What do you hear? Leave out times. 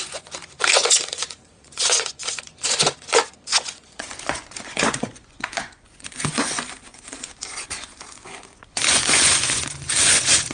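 Plastic food pouches and a plastic bag crinkling and rustling as they are handled, in several stretches.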